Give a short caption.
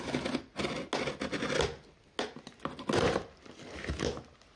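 Cardboard shipping box being cut open with a utility knife.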